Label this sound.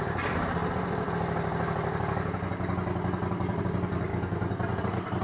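go-kart engine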